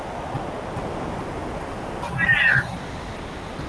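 A short, high-pitched cry, curving up and back down in pitch and lasting about half a second, about two and a half seconds in, over a faint steady hiss.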